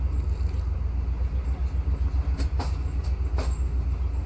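Passenger train coaches rolling slowly out of a station, heard from an open coach window: a steady heavy low rumble, with a handful of sharp wheel clacks over rail joints and points in the second half.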